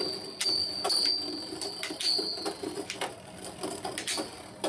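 Two Beyblade spinning tops, Hell Kronos G and Blaze Liger G, clashing as they spin in a plastic stadium: repeated sharp metal clinks, about two a second, several followed by a brief high ringing, over a steady whirr of the tops spinning on the plastic floor.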